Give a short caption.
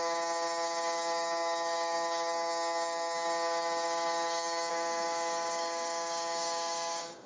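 AC TIG arc from an HTP 221 dual-voltage TIG welder buzzing steadily on 3003 aluminum plate.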